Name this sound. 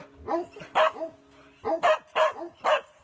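dog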